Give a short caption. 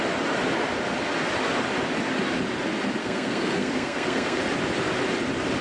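A train running on the rails: a steady loud rolling noise.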